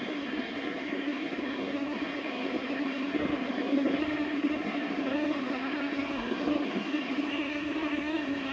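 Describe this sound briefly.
Samsung front-loading washing machine spinning its drum on an 800 rpm cycle.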